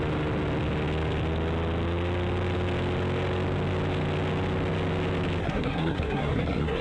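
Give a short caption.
Snowmobile engine running loud and steady under way, its pitch dipping and rising a few times with the throttle.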